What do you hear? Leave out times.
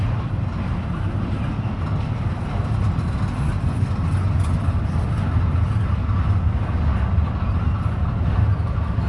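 Double-stack intermodal freight cars of a CSX train rolling past: a steady low rumble of steel wheels on rail, with a few sharp clicks, growing slightly louder.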